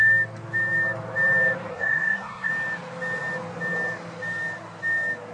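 Staged sound of a low loader truck reversing: a steady high reversing-alarm beep repeating about one and a half times a second over a low engine drone.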